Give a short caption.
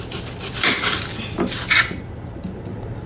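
Serrated kitchen knife cutting and peeling an onion on a glass plate: a run of short scrapes and clicks of the blade on the glass.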